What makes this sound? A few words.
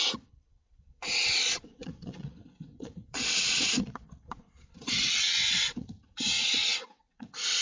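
barn owl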